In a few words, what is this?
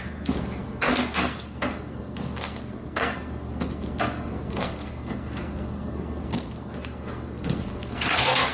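kitchen tongs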